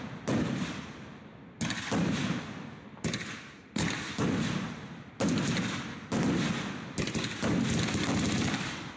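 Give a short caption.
Aerial fireworks going off in a rapid barrage.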